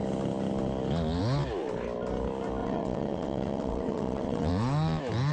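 Two-stroke petrol chainsaw engine running at idle. It is revved up and back down once about half a second in, then blipped three times in quick succession near the end.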